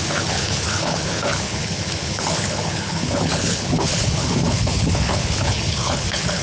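A spatula stirring thin, watery curry in a clay pot, with scattered light taps and scrapes against the pot's side over a steady low hum.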